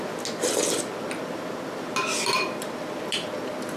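Metal spoon clinking and scraping against a ceramic soup bowl: several light, sharp clinks spaced out over a few seconds.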